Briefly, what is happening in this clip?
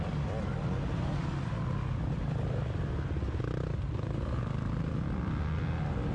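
Several dirt bike engines revving hard and unevenly, pitch rising and falling, as riders fight for traction in deep mud.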